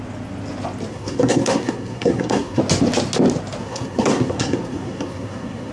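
Cats' paws thudding and claws scrabbling on a laminate floor as they pounce and run after a laser dot. The sounds come as a cluster of quick knocks and skids, from about a second in to nearly four and a half seconds in.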